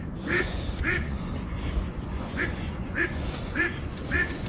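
A duck quacking over and over in a steady series, roughly one quack every half second or so, with a short break partway through.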